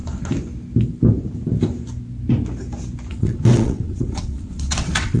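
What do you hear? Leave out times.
Hard plastic wall panels of a toy castle playset knocking and clicking as they are fitted and snapped onto the frame.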